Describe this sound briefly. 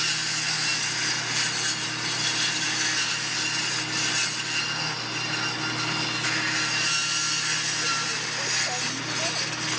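A fire apparatus engine running steadily.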